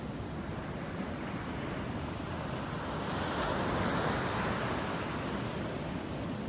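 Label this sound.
ocean waves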